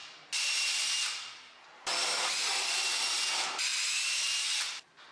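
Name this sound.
power tool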